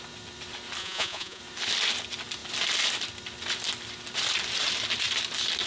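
Thin Bible pages being leafed through by hand: a run of soft papery rustles and crinkles, with a sharp tap just before the end.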